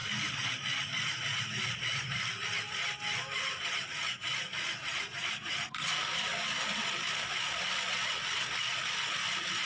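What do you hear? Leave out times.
Small electric motor driving a Lego Technic pneumatic compressor, running with a steady whir and a fast rattle.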